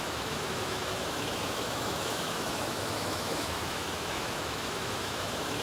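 Mountain stream rushing as white water through a narrow rock chute: a steady, even rush of water.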